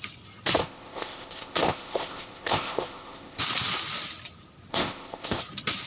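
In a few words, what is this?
chopping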